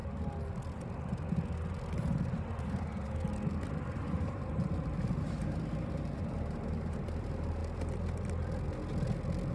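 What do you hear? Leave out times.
Inside a moving city bus: a steady low rumble of engine and road noise.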